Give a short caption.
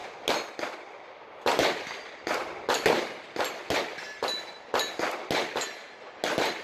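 Gunfire from several shooters at once on a firing range.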